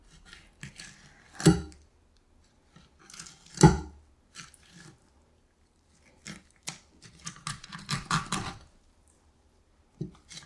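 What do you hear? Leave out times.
Kitchen knife filleting a striped beakfish: scraping and rasping comes and goes as the blade works along the backbone and ribs. Several sharp knocks stand out among them.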